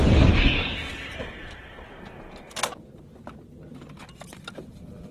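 M777 155 mm towed howitzer firing a single round: one very loud blast that rumbles and fades over about two seconds. A sharp clank follows about three seconds in, with a few light metallic clicks after it.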